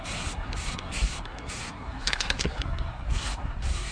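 Aerosol spray paint can spraying in a series of short hisses with brief breaks between them, as letters are written stroke by stroke, with a few sharp clicks a little past halfway. A steady low rumble runs underneath.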